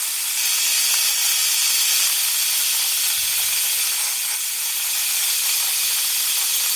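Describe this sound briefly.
A woodworking tool working pallet wood, making a steady hissing noise.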